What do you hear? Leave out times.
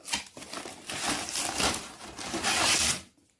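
Cardboard model-kit box being handled and its contents slid out.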